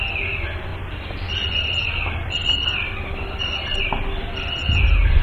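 A bird chirping over and over, short falling notes about once a second. There is a faint click about four seconds in, and a low rumble near the end.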